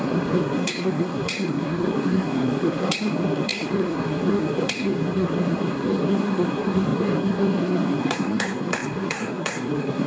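Hand hammer striking a red-hot 1095 steel knife blank on an anvil, each blow a sharp metallic ring. The blows come singly and in pairs through the first half, then five fall in quick succession near the end, over a steady low hum.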